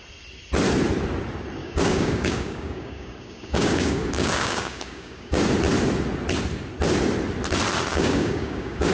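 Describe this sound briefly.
A 500-gram 'Super 16' consumer firework cake firing its shots in quick succession: a string of sharp bangs, each launch and aerial burst trailing off before the next.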